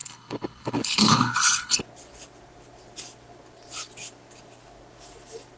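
Hands handling and positioning sheets of craft foam and clear acetate: one louder rustle about a second in, then a few light taps and rubbing sounds.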